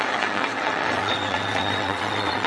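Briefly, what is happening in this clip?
Military bulldozer's engine running with clanking tracks: a steady low hum under a rattling mechanical clatter.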